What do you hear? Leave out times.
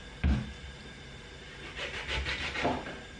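Kitchen knife cutting a lemon on a wooden cutting board.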